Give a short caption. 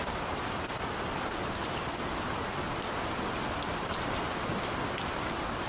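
A steady hiss, with scattered light clicks and taps from a cardboard box and its paper inserts being opened and handled.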